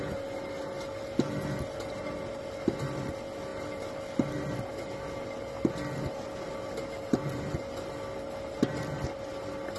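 Slotting head on a Pervmajska ALG-100c milling machine running, its tool cutting a keyway in the bore of a metal ring: a steady mechanical hum with a sharp knock about every second and a half.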